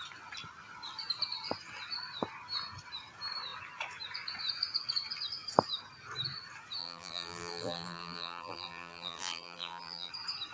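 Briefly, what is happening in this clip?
Small birds chirping in rapid, repeated short high notes, with a few sharp clicks scattered through.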